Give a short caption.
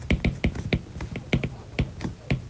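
Stylus tip tapping and clicking on a tablet's glass screen during handwriting.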